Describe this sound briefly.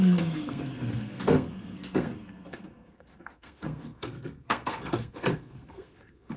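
Cylinder vacuum cleaner switched on.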